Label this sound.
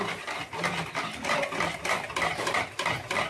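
whisk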